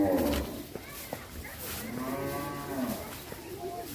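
Cattle mooing: a short loud call at the start, then a longer call about two seconds in that rises and falls in pitch.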